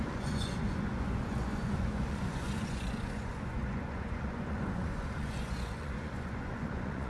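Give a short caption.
Road traffic heard from inside a moving car: a steady low rumble of engine and tyres.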